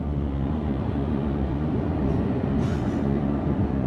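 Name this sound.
electric locomotive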